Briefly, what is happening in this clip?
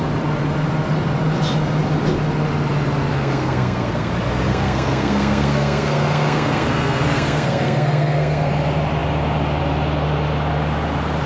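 Steyr 9094 tractor's 94 hp diesel engine running steadily under heavy load while driving a Trioliet feed mixer wagon filled with close to 7 tonnes of mostly grass. The engine note sags and picks up again a few times as the mixer draws on it.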